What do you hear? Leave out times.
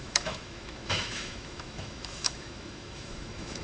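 A few scattered sharp metallic clicks and taps from a motorcycle's rearset bracket and its freshly loosened bolts being handled by hand, over a faint steady room hum.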